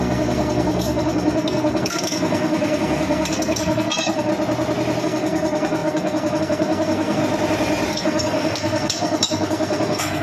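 A motor running steadily with a fast, even pulse, with a few light metal clinks as clutch parts are handled on a tile floor.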